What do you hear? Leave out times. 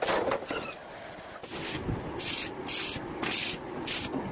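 Scattered knocks and taps on the steel plate of a boat hull, with doves cooing.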